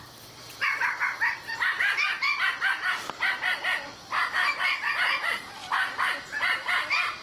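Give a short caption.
Seven-week-old toy schnauzer puppies yapping in play, in quick runs of high-pitched barks with short pauses between runs.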